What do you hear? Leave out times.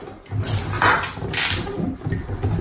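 Otter splashing and moving about in a plastic tub of water.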